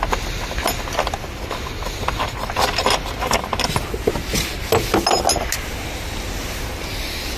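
Hands handling small parts and tools in a car's engine bay: scattered light clicks, then a quick run of five or six sharp metallic clinks about five seconds in.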